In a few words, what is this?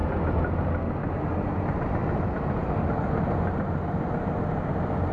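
bulldozer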